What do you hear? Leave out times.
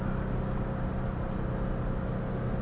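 Inside the cab of a 2019 Toyota Tacoma TRD Sport towing a travel trailer up a long grade: the engine drones steadily under load in third gear, over road noise.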